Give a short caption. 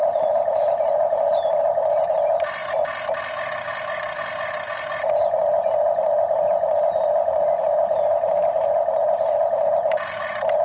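Electric motors of a Huina remote-control toy excavator whining steadily as the boom lifts and the bucket curls.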